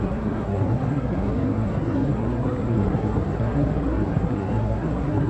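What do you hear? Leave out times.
Steady, even rumble of the car ferry Toba-Maru's engines and machinery, with a low hum.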